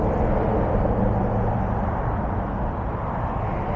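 Road traffic heard from the roadside: a steady rushing noise with no break.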